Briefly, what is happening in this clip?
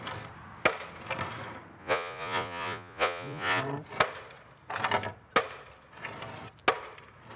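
Sledgehammer blows on the rim of a wooden cartwheel.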